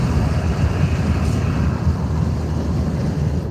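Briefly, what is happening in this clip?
Steady road noise inside a car cruising on a motorway: a deep tyre and wind rumble with a hiss on top.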